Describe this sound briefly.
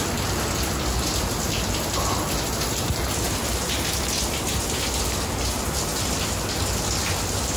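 Steady rain falling: a continuous hiss with a light patter of individual drops on hard surfaces.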